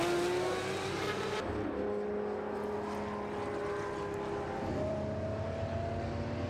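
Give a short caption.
Historic touring race car engines at high revs, their note climbing as they accelerate.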